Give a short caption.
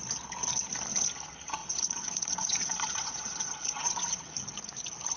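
Tap water running over flathead catfish fillets in a sink, splashing steadily as hands rub and rinse them.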